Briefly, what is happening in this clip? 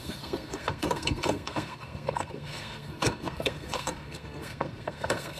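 Irregular plastic clicks, knocks and scrapes as a fuel pump's plastic lock ring is fitted over the pump flange on the fuel tank and worked round by hand, several at a time, some sharp and loud.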